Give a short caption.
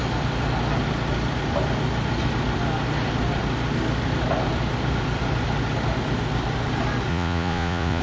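Steady low mechanical drone of heavy machinery running, even throughout, with indistinct workers' voices now and then.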